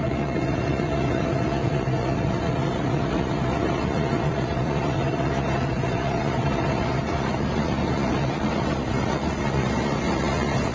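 Mil Mi-8 helicopter in flight, heard from inside the passenger cabin: its twin turboshaft engines and main rotor running steadily, a loud, even rush with a few constant whining tones.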